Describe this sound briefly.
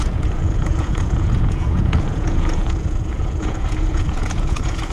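Mountain bike riding down a dirt forest trail. Heavy wind rumble on the microphone mixes with tyre noise, and knocks and rattles come as the bike rolls over roots and rocks.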